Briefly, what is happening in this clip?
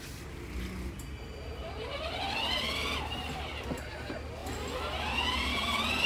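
Twin 25 W electric drive motors and gearboxes of a 12V Jaguar F-Type kids' ride-on car whining in three spells, each rising in pitch as the car speeds up and falling as it slows or stops.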